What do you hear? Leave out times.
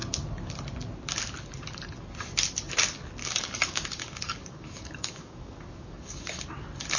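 A snack bar's shiny wrapper crinkling as it is opened by hand, in scattered crackles with a quieter stretch.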